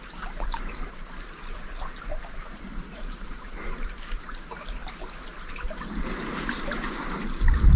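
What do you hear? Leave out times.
Small creek's water trickling.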